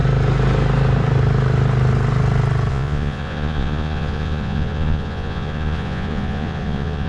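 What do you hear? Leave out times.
Inflatable dinghy's outboard motor running at speed with a steady low hum.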